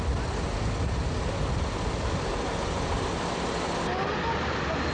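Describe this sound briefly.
Steady city street traffic noise.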